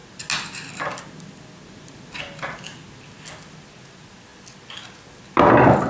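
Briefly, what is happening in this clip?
Metal tool levering at a diesel injector nozzle housing held in a steel bench vise: scattered light metallic clicks and scrapes.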